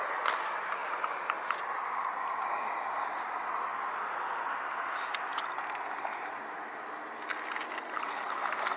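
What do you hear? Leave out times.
Recumbent bicycle rolling along.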